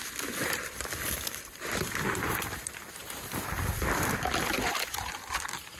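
Irregular rustling and cracking of brush underfoot, with scattered clicks and snaps as someone moves through wet undergrowth.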